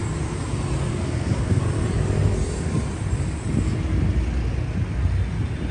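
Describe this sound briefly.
Street traffic: motor scooters and cars passing in a steady stream.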